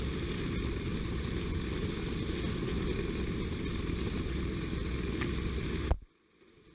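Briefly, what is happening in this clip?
Motor jigger's small engine running steadily as it travels along the rails.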